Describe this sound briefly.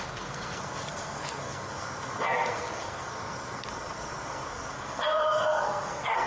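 A dog barks.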